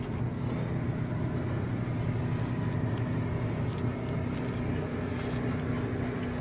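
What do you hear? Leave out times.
A steady low mechanical hum with a constant tone, unchanging throughout, with a few faint clicks.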